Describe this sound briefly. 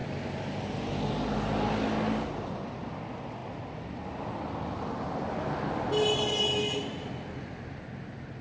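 Road traffic passing, its noise swelling and fading several times.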